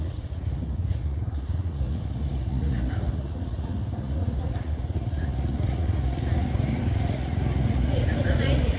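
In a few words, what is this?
vehicle engine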